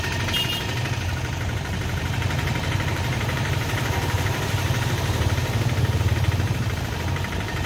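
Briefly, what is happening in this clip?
A vehicle engine running steadily, with a low rumble and a continuous hiss over it.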